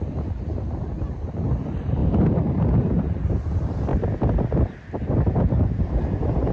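Sea wind buffeting the microphone in loud, gusty rumbles over the wash of surf, strongest in the middle with a brief lull about four and a half seconds in.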